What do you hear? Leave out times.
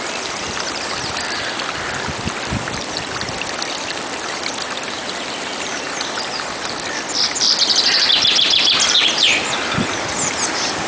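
A small woodland brook running steadily over mud and leaf litter.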